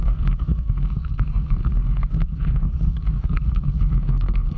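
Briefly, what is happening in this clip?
Mountain bike riding over a rough, rocky track, heard through the ride-mounted camera: a loud, steady rumble of wind and tyre noise on the microphone, with constant small clicks and rattles from the stones and the bike.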